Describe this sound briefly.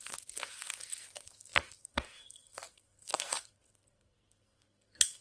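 Plastic stretch film and bubble wrap of a parcel crinkling and rustling as it is handled and cut open, with some tearing.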